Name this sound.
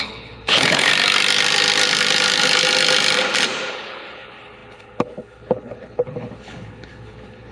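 impact wrench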